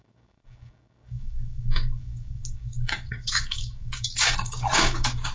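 A foil trading-card pack wrapper being torn open and crinkled by hand in a run of short crackles, loudest near the end. It begins after a second and a half of silence.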